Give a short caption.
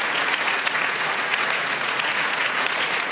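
Concert audience applauding steadily: a dense, even clapping that holds at the same level throughout.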